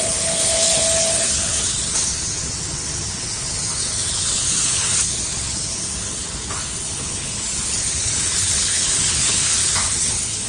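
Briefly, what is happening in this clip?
Compressed air hissing steadily from a gravity-feed spray gun as it sprays paint onto a car door panel. The hiss swells and sweeps back and forth in tone as the gun passes along the panel.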